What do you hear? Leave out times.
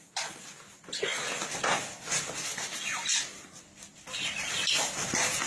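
Chihuahua puppies and a budgie scuffling about on a cloth-covered floor: irregular rustling of the pad, with many short sharp clicks and scratches.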